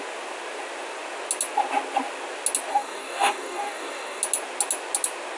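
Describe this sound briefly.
Computer mouse buttons clicking, about a dozen sharp clicks, many in quick pairs, with a few softer, duller taps between them.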